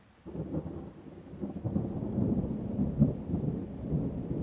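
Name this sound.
thunderstorm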